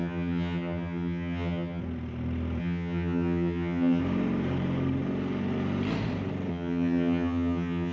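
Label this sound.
motorcycle engine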